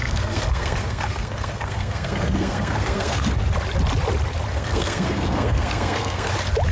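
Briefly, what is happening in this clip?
Wind buffeting the microphone over lapping water and a steady low hum, the gusts rising and falling.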